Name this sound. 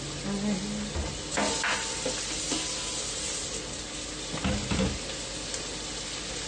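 frying meat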